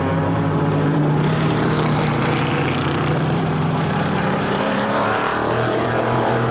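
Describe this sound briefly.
Several classic GT race cars running at racing speed, led by the Ford V8 engines of Shelby Cobra Daytona Coupes and AC Cobras. Their engine notes overlap, rising and falling in pitch through gear changes as the cars pass.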